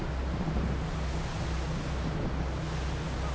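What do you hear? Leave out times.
Passenger ferry under way.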